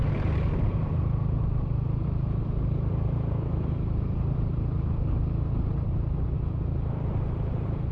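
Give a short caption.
Motorcycle ridden at a steady cruise: a continuous engine and wind rumble.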